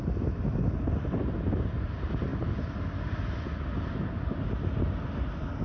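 Wind buffeting the microphone: a loud, uneven low rumble that flutters throughout.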